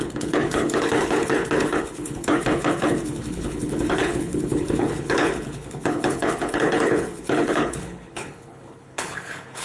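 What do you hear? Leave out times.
Steel scrapers chopping and scraping crushed chocolate-bar pieces on a stainless-steel rolled-ice-cream cold plate.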